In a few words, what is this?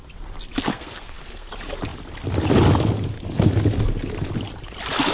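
wading water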